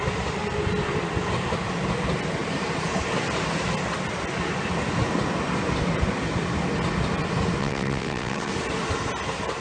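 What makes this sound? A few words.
train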